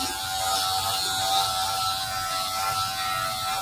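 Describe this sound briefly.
Corded electric hair clippers running with a steady buzz as they are passed over a man's scalp to shave his head bald.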